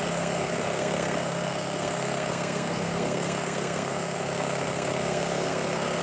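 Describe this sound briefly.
Tecumseh single-cylinder engine on a Craftsman 522 two-stage snowblower running steadily off choke after a quick carburetor clean.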